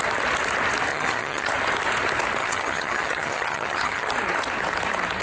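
Audience applauding: a dense patter of many hands clapping that begins to die down near the end.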